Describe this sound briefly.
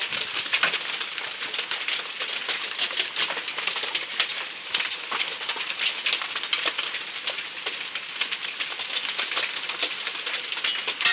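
Hail pelting a wooden deck and patio furniture: a steady, dense clatter of countless sharp ticks and clicks, most from pea-sized stones with some nearly ping-pong-ball size.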